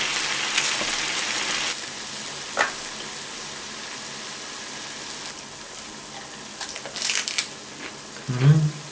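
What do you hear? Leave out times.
Marinated pork ribs sizzling on a hot griddle plate.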